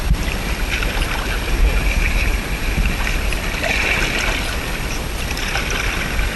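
Kayak paddle strokes, the blade dipping into the water on alternating sides, with water washing faintly around the hull in gentle swells about every two seconds. There is a short low knock about a third of a second in.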